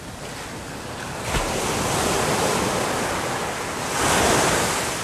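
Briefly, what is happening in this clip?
Sea surf washing onto a beach in repeated swells.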